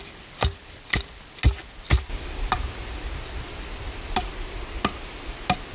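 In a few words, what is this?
wooden pole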